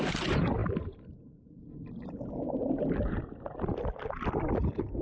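A person plunging into the sea with a loud splash, then water churning and gurgling around the action camera as he surfaces and splashes beside the boat.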